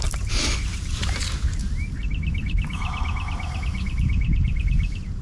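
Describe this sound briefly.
A largemouth bass splashes into the lake as it is released over the side of the boat.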